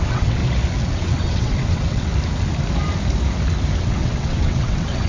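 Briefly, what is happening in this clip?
Steady splashing and trickling of running water, with an even low rumble underneath.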